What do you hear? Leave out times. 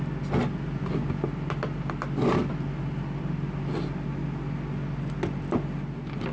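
Plastic clips of a DeWalt 18V XR 4.0 Ah battery pack's case being pried apart with a screwdriver: scattered clicks, snaps and knocks of plastic as the case halves come apart, over a steady low hum.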